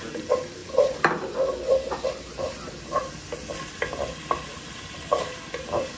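Spoon stirring ginger-garlic paste frying in oil in a cooking pot: short, irregular scraping knocks against the pot over a steady sizzle.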